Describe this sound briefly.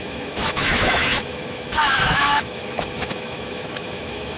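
Cordless drill with a spade bit boring into OSB in many short trigger bursts.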